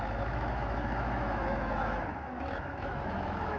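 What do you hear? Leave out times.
Belarus MTZ tractor's diesel engine running under load while its front blade pushes through mud.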